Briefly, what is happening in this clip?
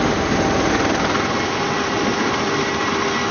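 MV-22 Osprey tiltrotor aircraft running with nacelles vertical: a steady rush from the spinning proprotors over a steady whine from the turboshaft engines.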